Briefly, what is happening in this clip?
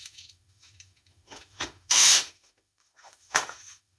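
Workbench handling sounds: scattered clicks, taps and knocks of hand tools, bar clamps and a wooden block being picked up, set down and fitted against a wooden frame.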